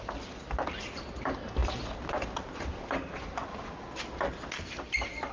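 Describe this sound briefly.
Table tennis rally.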